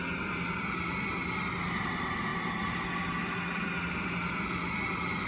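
A steady, unbroken droning rumble with a low hum underneath.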